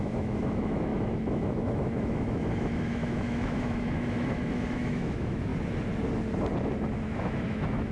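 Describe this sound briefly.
Heavy wind noise buffeting the microphone of a moving motorcycle, with the bike's engine running steadily underneath at cruising speed.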